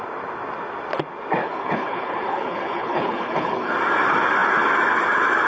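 InterCity 225 train (Mk4 coaches led by a Driving Van Trailer) running into the station past the platform, slowing on arrival. A few sharp clicks of wheels over rail joints come about one and a half seconds in, and the rolling noise grows into a louder, steady hiss from about halfway.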